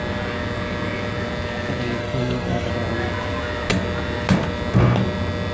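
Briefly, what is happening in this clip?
Steady mains hum of a Powerhouse transformer-type arc welding machine, switched on and working again after repair.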